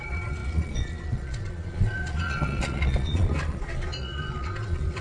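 Wind chimes ringing, several metal tones at different pitches starting one after another and overlapping, over a steady low rumble.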